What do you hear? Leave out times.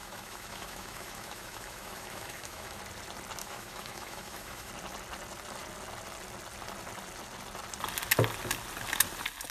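A pan of spicy braised chicken stew simmering with a steady bubbling hiss.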